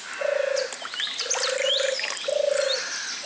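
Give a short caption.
Outdoor birdsong.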